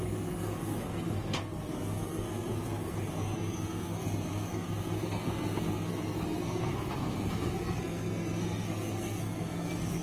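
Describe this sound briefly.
Kobelco hydraulic excavator's diesel engine running steadily under working load as it digs and loads, with a few sharp knocks of rock and soil against the bucket or the dump truck's bed.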